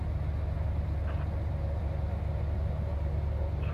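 Steady low drone of a vehicle's engine and tyres, heard from inside the cab while driving on the road. Two faint, brief, higher-pitched sounds come about one and three and a half seconds in.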